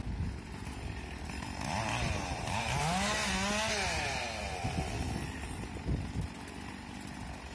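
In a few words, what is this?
chainsaw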